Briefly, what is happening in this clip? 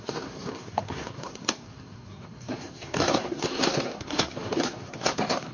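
Boxed toy packaging being handled in a cardboard carton: plastic blister packs and card boxes crinkling.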